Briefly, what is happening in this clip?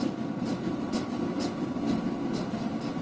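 Propane gas forge burning steadily with a low roar.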